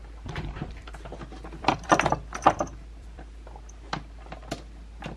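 Handling noise from a multimeter and its test leads being picked up and set down in a plastic scooter deck: a scatter of light clicks and knocks, busiest about one and a half to two and a half seconds in.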